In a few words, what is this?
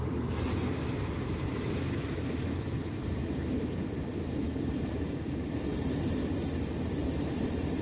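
freight train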